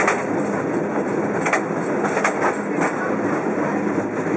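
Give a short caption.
San Francisco cable car running along the street, heard from on board: a steady clattering rumble with frequent sharp knocks and clanks throughout.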